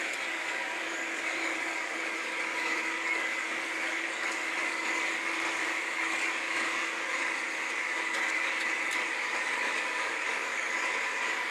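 John Deere tractor running steadily under load while pulling a disc, heard from inside the cab as an even drone with a steady whine, and one sharp knock a little under three and a half seconds in.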